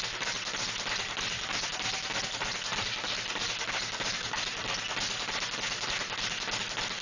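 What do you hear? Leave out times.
Quick taps and slaps from boxing training, a dense, uneven run of small impacts that goes on throughout, with a few louder hits standing out.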